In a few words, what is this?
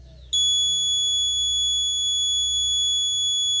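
buzzer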